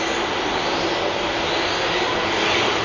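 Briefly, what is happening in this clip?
Radio-controlled electric touring cars with 17.5-turn brushless motors racing together, their motors and gears whining in pitches that rise and fall as they speed up, slow and pass, over steady tyre noise on the track. A few sharp knocks come through, about four in all.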